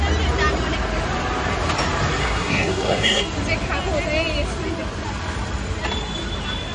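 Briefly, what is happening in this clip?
Street traffic ambience: a steady low rumble of passing vehicles with brief horn toots and background voices.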